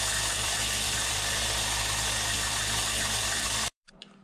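Small bench belt sander grinding down the end of a rusty steel pipe: a steady grinding hiss over the motor's hum, cutting off suddenly about four seconds in.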